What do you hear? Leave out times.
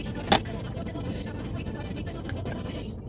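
An egg is tapped on the rim of a stainless steel saucepan and cracked open.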